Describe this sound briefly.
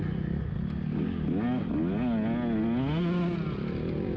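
Two-stroke motocross bike engine revving hard as it is ridden around the track.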